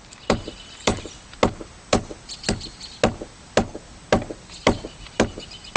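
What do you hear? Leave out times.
A hammer beating a CRT TV deflection yoke apart on hard ground. First come a few irregular blows with plastic cracking and breaking.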